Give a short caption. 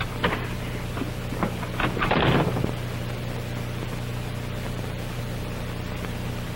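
A few light knocks and clicks.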